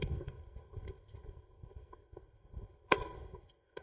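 One sharp, loud pop of a pickleball paddle striking the plastic ball about three seconds in, after a few faint taps over a low rumble.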